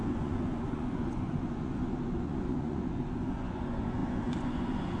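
Steady low rumble of road traffic and idling vehicles, with a constant low hum underneath.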